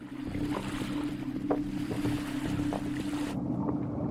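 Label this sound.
boat engine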